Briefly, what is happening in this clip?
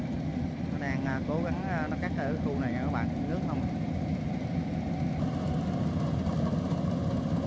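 Yanmar combine harvester's engine running steadily as it harvests rice through a flooded paddy, growing louder as it comes close. A few brief voices break in now and then.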